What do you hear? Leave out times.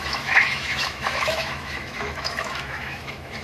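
Thick strained tomato purée pouring and splashing into a pot of roasted besan.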